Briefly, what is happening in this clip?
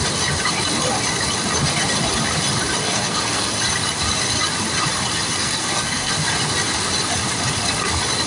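Steady, dense crackling patter of water at the surface of a crowded koi pond, small drops and splashes running on without a break.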